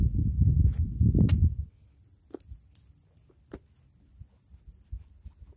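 A garden fork being driven into dry, stubbly soil under a rubber boot. A low rumbling thud lasts about two seconds near the start, then come scattered light clicks and crunches of soil and dry straw.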